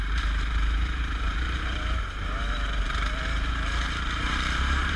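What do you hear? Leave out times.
Dirt bike engine heard from an onboard camera while riding, its pitch rising and falling with the throttle, under heavy wind rumble on the microphone.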